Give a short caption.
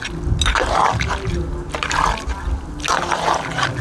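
A metal spoon stirring a thick curry in a metal pot: wet sloshing of the gravy, with irregular clinks and knocks of the spoon against the pot.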